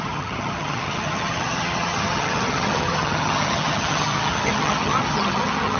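Road traffic: a motor vehicle running on the street, a steady rush of noise with a low engine hum in the first two seconds, the noise swelling a little toward the end.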